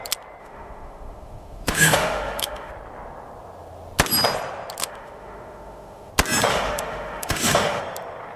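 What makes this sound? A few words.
revolver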